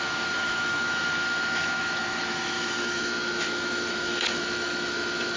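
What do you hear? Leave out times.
Steady rain hiss under a constant mechanical hum.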